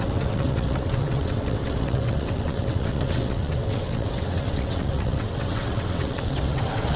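Concrete mixer truck's engine running steadily, with a gritty crackle of wet concrete being pushed and scraped along with screed boards and rakes.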